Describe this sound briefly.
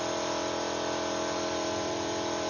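Machinery running steadily: a continuous whine over a hum, unchanging throughout.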